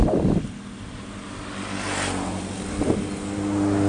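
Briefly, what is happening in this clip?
GreenStar crawler combine harvester's engine running and being revved up and down, with sharp metallic knocks and clanks.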